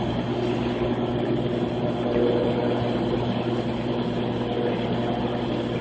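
Reef aquarium pump equipment humming steadily, with a low hiss under the hum.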